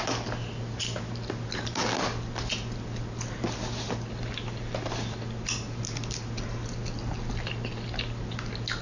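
Scattered sharp clicks and crackles of clear plastic clamshell takeout containers being handled and pressed shut on a table, the loudest about one and a half seconds in.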